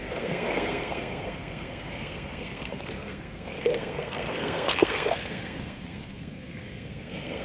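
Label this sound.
waves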